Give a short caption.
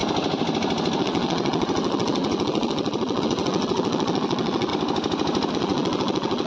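Concrete mixer's single-cylinder diesel engine running steadily under load with a rapid, even chugging, the drum turning.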